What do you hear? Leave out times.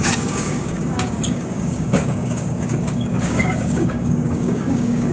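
Grocery store background sound: a steady low hum with faint distant voices and a few small clicks and knocks.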